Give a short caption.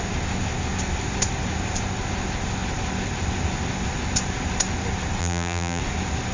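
Steady low drone of an idling diesel engine while a locomotive's fuel tank is being filled through a hose nozzle, with a dozen or so short sharp clicks scattered through it.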